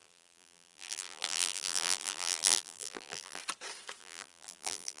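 Foil wrapper of a trading-card booster pack crinkling and tearing as it is handled and opened, starting about a second in as a dense run of quick crackles.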